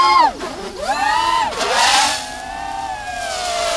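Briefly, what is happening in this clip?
Krieger 225 quadcopter's four 2205 2000KV brushless motors on 4S spinning HQProp 5x4x3 propellers, whining as it flies.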